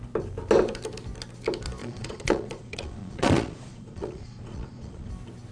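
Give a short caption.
Screwdriver and hands working the throttle cable clamp screw loose on a plastic lawn mower primer base: scattered light clicks and knocks of metal on plastic.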